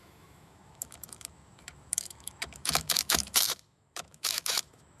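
Scattered sharp metal clicks and clinks as a socket on an extension is fitted to and worked on the bolts of a Johnson outboard's flywheel starter cup, bunched around the middle and again near the end.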